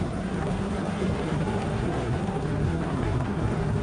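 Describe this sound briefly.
Class 37 diesel locomotive 37418's English Electric V12 engine running steadily as it hauls the train, mixed with wheel and rail noise, heard from a carriage window and echoing inside a tunnel.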